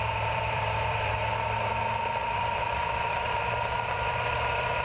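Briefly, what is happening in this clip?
Honda CBR1000RR Fireblade's inline-four engine running at a steady cruise, with wind and tyre noise.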